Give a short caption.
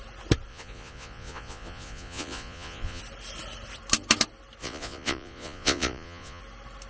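Irregular clicks, clacks and knocks from handling a mametan anka, a charcoal-briquette foot warmer: its orange plastic case is opened and snapped shut, and metal tongs clack as a lit briquette is set into the insulated tray. A faint steady hum runs underneath.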